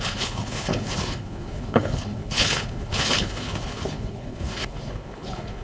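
Granulated sugar scraping on a flowered plate as a fried donut is rolled through it by hand. There are a few short sweeps, loudest around the middle, with a single knock just before them.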